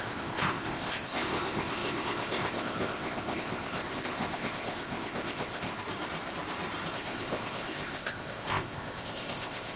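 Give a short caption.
Double-wire chain link fence machine running.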